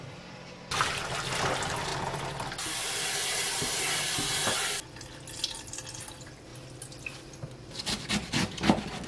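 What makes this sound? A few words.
knife chopping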